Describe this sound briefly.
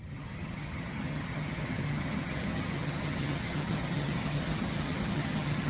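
Large waterfall rushing steadily: a constant, even roar of falling white water, heaviest in the low end.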